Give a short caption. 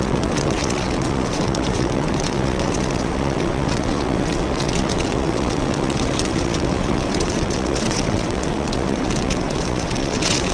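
Steady waterfront city ambience: a low, even rumble with many faint crackling ticks scattered through it.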